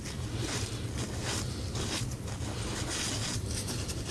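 A tissue wiping and rubbing over the exposed speaker drivers and plastic housing of an opened JBL Flip 4 Bluetooth speaker, making repeated short scratchy strokes at about two a second.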